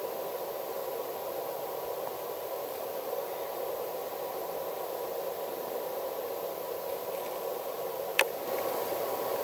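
Steady hiss with a faint constant tone in it, broken by a single sharp click about eight seconds in; near the end the hiss grows a little louder as the camera is handled.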